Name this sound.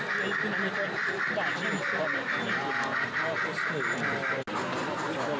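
model locomotive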